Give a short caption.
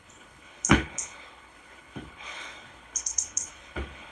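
One-arm 24 kg kettlebell jerks.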